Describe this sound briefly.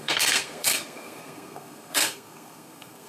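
Dominoes being knocked over by a cat walking among them, clattering onto a wooden floor in four separate sharp clacks.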